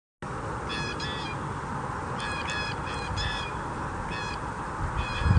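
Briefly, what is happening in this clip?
Blue jays calling.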